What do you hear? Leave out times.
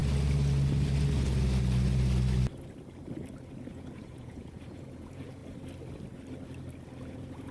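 Boat motor running steadily with a low hum, rising and easing a little, along with wind and water noise.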